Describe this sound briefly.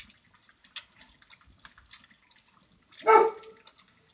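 Labrador puppies eating together from a metal bowl: a constant patter of small clicks, smacks and lapping.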